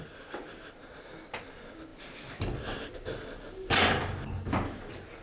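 A door slamming shut with one loud bang about three and a half seconds in, which rings on for a moment, followed by a smaller knock. Faint taps and a low rumble come before it.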